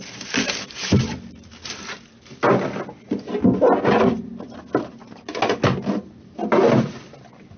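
Cardboard trading-card box being handled and opened by hand: the inner box slides out of its outer sleeve, with several short scrapes, rustles and light knocks of cardboard against the table.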